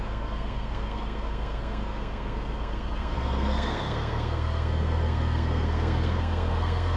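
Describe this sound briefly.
The Caterpillar diesel engine of a 1984 Peterbilt 362 cabover semi truck runs steadily while pulling a loaded lowboy trailer.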